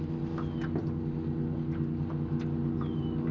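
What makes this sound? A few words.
boat motor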